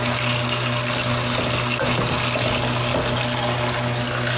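Herb-seasoned chicken breasts sizzling gently in a frying pan, with a light click about two seconds in as metal tongs turn a piece.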